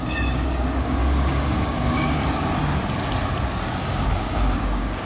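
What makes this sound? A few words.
vehicle engine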